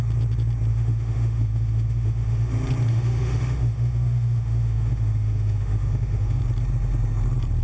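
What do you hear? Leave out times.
Big Bear Choppers custom motorcycle's V-twin engine running under way at speed, recorded on the bike. It gives a loud steady drone whose low note shifts a few times as the throttle changes.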